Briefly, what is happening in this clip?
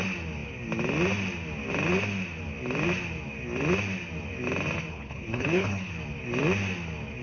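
Racing sidecar outfit's engine running on the spot.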